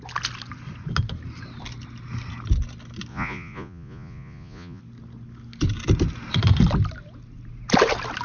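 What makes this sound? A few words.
water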